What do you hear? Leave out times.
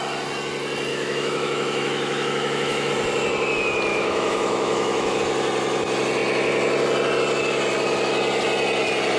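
Engine sound of an RC Kirovets K-700 6x6 model tractor-dumper loaded with gravel, running steadily.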